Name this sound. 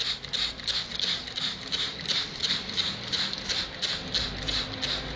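spray bottle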